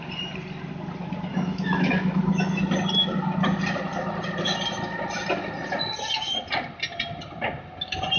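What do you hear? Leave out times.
Caterpillar D10 crawler dozer's diesel engine working hard while its steel tracks clank and squeal over broken rock, with rock scraping and tumbling under the blade.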